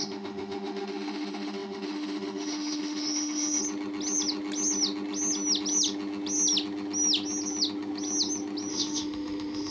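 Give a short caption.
Young chicks peeping.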